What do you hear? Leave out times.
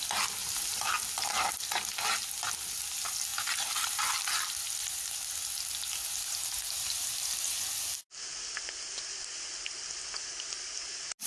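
Chopped ginger, garlic and green chili sizzling in hot sesame oil in a nonstick frying pan, a metal spoon stirring and scraping against the pan in sharp clicks.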